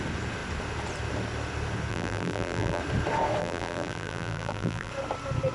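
Wind rushing over the microphone with the low, steady running of a small motorcycle's engine while riding along.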